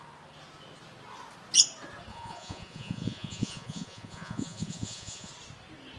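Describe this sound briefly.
Pigeons bathing in a shallow water basin.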